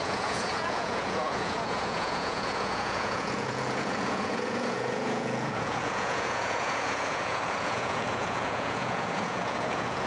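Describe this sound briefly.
Busy city street: a steady wash of road traffic noise with indistinct voices mixed in.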